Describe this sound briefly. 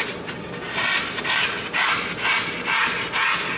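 A knife shaving a block of fish carving foam by hand.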